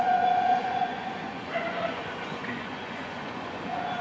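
A horn sounding a long steady note that stops about a second in, then a brief, slightly lower blast near two seconds.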